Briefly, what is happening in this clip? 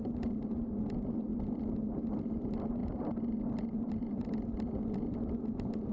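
Steady wind and tyre noise from a moving bicycle, picked up by a camera riding along on it, with a constant low hum and scattered small ticks and rattles.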